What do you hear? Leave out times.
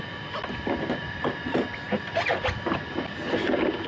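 A cloth rubbing and wiping over the plastic housing of a vacuum cleaner, making irregular scuffing strokes, with a few sharp knocks and clicks as the housing is handled.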